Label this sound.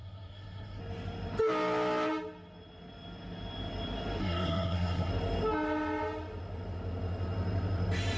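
diesel locomotive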